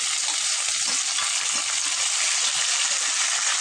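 Chopped onions hitting hot oil in a steel kadai and frying: the sizzle jumps up at once as they go in and stays loud and steady.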